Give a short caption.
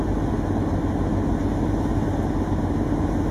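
A heavy engine running steadily at a constant speed.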